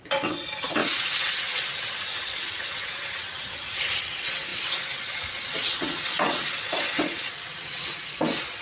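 Marinated chicken pieces sizzling in hot oil in a non-stick frying pan, starting suddenly as they go in. A wooden spatula scrapes and knocks against the pan several times as the pieces are stirred.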